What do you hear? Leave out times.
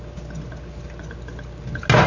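A handful of sharp knocks and clinks from a glass oil bottle and cookware being handled at the stovetop.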